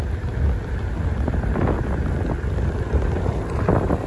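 Wind buffeting the microphone as the camera travels quickly downhill, a loud low rumble with no steady pitch, easing off near the end.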